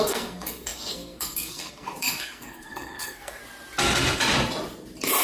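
Spoons and forks clicking and scraping against ceramic bowls as several people eat noodles, in scattered light clinks. Two short, louder rushes of noise come about three and a half seconds in and again near the end.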